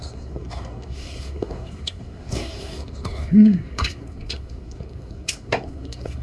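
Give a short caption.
A person chewing food, with scattered light clicks and taps of utensils against dishes.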